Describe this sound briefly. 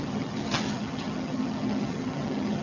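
A steady low electrical hum from a running household appliance, with a few soft clicks.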